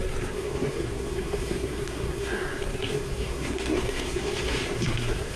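Rustling and crinkling of deco mesh and ribbon being handled and worked onto a wire wreath frame, with scattered small clicks and taps, over a steady low background hum.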